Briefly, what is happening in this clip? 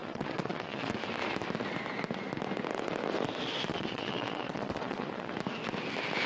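A fireworks display in a dense barrage.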